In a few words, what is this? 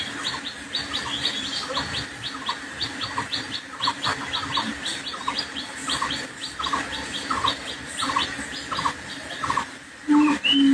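bird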